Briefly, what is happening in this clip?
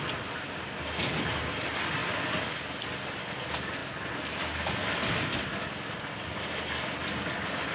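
Steady machine noise with scattered knocks and clatter, and voices in the background.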